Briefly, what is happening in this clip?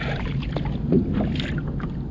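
Hooked king mackerel thrashing and splashing at the surface beside a kayak, with water sloshing and scattered small clicks and knocks. A steady low rumble of wind on the microphone runs underneath.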